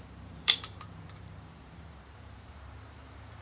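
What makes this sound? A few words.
hand tools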